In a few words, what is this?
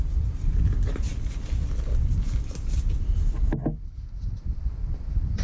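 hand tools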